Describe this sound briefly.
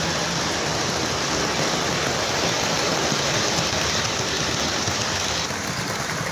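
HO-scale model trains running on the layout's track: a steady rushing rumble of wheels on rail and motor, its tone shifting abruptly several times.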